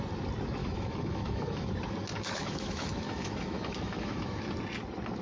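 Wind on the microphone and water slapping against a small boat's hull, with a few sharp clicks and knocks, the loudest cluster about two seconds in.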